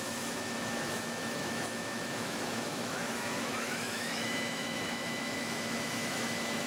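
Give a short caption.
Mori Seiki mill-turn CNC machining center running with a constant hum. It opens with a spray-like hiss.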